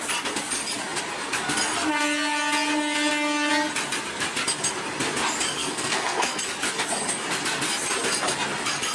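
Loaded freight train of covered goods wagons rolling past at speed: a steady rush of wheels on rails with scattered wheel clicks. About two seconds in, a train horn sounds once for nearly two seconds.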